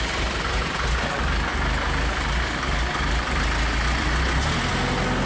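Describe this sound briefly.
Diesel engine of a Foton light dump truck idling steadily, heard up close.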